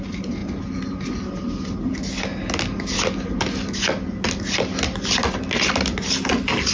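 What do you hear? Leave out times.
Pokémon trading cards being flicked and slid one over another in the hands, a run of quick, irregular papery snaps.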